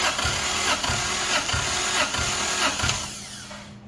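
Starter cranking a Toyota JZ-series inline-six with its spark plugs out for a compression test on cylinder six: the engine turns over in an even, rhythmic beat without firing. The cranking stops about three seconds in, leaving a steady low hum.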